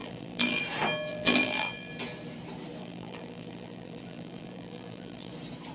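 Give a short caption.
Metal ladle clinking and scraping against a steel kadai while stirring curry gravy.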